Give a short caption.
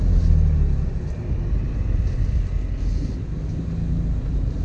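2018 BMW M3's twin-turbo inline-six heard from inside the cabin as the car rolls at low speed.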